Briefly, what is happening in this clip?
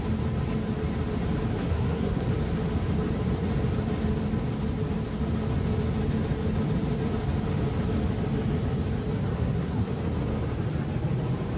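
Geared steam locomotive working hard as it pushes a passenger train up a steep mountain grade, heard from the open car just ahead of it: a loud, steady rumble of exhaust and running gear.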